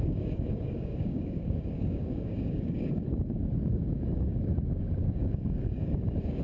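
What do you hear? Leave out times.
Steady low wind rumble on a camera mounted on a moving motorcycle, mixed with the bike's running and road noise.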